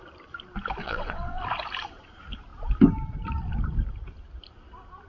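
Water swishing and lapping against a plastic kayak's hull as it drifts down the river, with a single sharp knock on the hull about two and a half seconds in.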